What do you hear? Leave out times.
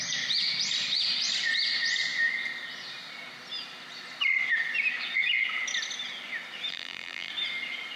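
Small birds singing.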